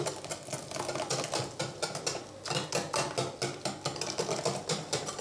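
Wire whisk beating thin pancake batter in a glass bowl: rapid, uneven clicking of the tines against the glass, with a short pause about halfway.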